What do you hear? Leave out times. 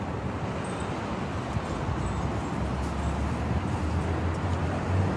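Steady road traffic noise.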